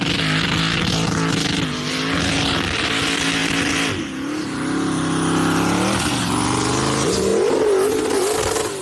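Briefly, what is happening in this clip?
Off-road 4x4 engines revving hard under load in loose sand, their pitch rising and falling.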